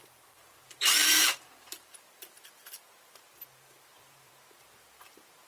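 Cordless drill-driver with a screwdriver bit run once in a short burst of about half a second on a screw in a plug, its whine rising as the motor spins up. Faint small clicks of handling before and after.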